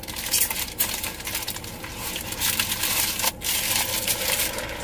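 Paper food wrappers and a takeout bag being crumpled and crinkled in irregular crackles, over a steady low hum.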